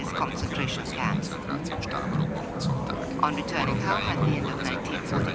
Páva St Budapest, Hungary, Europe - Holocaust Memorial Center
Recorded in the museum, using the English - Hungarian simultaneous narration provided via headphones and other voices inside the room.